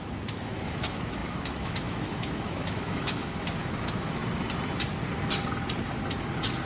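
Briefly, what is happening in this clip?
CC 201 diesel-electric locomotive running steadily as it moves slowly along the station tracks, with frequent sharp clicks throughout.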